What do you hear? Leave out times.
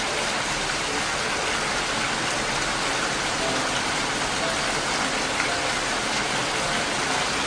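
Steady rain.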